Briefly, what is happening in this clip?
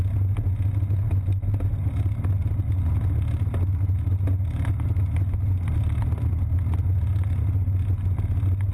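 Loud, steady low rumble of wind and road vibration on a seat-post-mounted action camera as the bicycle rides along a paved path.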